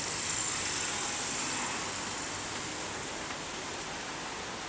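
City street traffic noise, a steady rush of road noise, with a van passing close by in the first couple of seconds.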